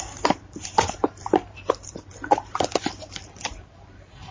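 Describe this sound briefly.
German Shepherd puppy gnawing on a calcium bone.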